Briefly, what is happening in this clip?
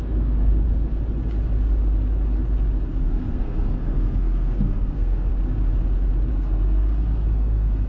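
Car driving through city streets, heard from inside the cabin: a steady low rumble of road and engine noise.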